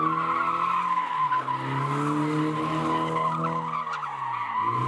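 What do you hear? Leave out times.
Subaru BRZ's flat-four engine, breathing through an Invidia exhaust, revs up and down while the tyres squeal in one long, steady screech as the car drifts.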